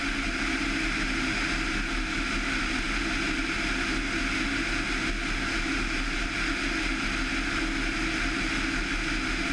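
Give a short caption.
Van's RV-7's 200 hp four-cylinder Lycoming IO-360-A1A engine and propeller droning steadily in flight, at an unchanging power setting.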